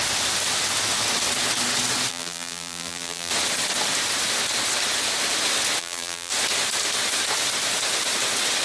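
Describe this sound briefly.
Heavy rain falling steadily, a dense even hiss with scattered sharper drip ticks close by.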